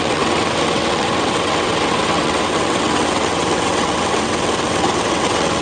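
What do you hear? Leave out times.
Light plane's piston engine and propeller droning steadily in cruise, heard inside the cabin with a constant rush of airflow and no change in pitch.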